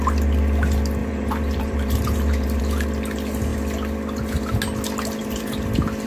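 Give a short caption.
Water trickling and dripping from small stainless-steel toy vessels, a miniature tap dispenser and bucket, as they are dipped into and lifted out of swirling water, with scattered small drips and clinks. A steady low mechanical hum runs underneath.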